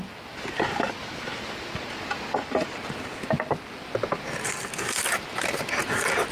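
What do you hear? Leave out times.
A drawknife shaving a thin wooden stake held in a shaving horse.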